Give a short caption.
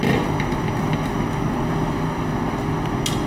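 Small clicks as a screwdriver removes Phillips screws from a wireless charger's metal base.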